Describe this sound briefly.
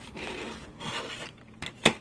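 Small screws being undone with a hand screwdriver from a circuit board, giving scattered light clicks and taps as metal and plastic touch the board and desk.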